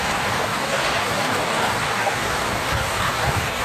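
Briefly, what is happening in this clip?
Shallow stream running over rocks in a riffle: a steady rushing, babbling flow of water.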